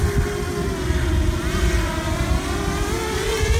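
Eachine V-Tail 210 racing quadcopter's motors and propellers whining in flight. It is one steady pitch that sags a little midway and rises again near the end, as the throttle changes.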